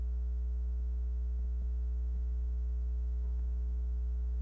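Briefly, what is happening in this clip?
Steady electrical mains hum with its stack of overtones, even and unchanging throughout.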